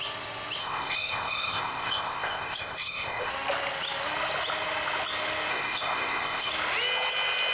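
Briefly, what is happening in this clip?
Whine of a radio-controlled model boat's twin geared 550 electric motors, the pitch stepping up and down as the throttle changes.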